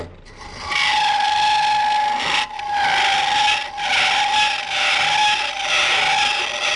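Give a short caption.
Turning tool squealing against a spinning green-wood goblet blank on a Jet Mini lathe.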